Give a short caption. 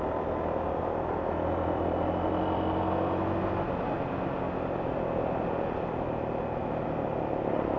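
Motorcycle engine running as the bike is ridden along a winding road, heard from on board.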